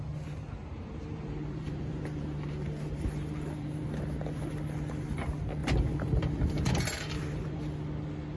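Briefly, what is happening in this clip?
1986 Jeep CJ7's engine running at a steady idle, heard from inside the vehicle as an even hum.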